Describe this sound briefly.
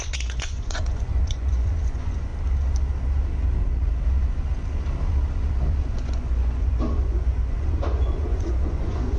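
Raw red shrimp being pulled apart and peeled by hand close to the microphone: a run of irregular crisp shell cracks and wet clicks, with chewing, over a steady low hum.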